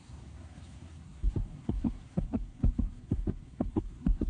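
Soundtrack of a video intro: a low steady hum, then from about a second and a half in a fast, pulsing beat of deep thumps in pairs, like a heartbeat, about two pairs a second.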